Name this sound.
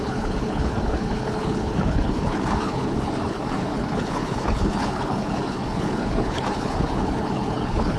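tractor engine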